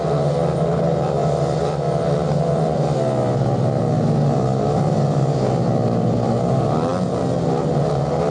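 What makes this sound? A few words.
speedway bike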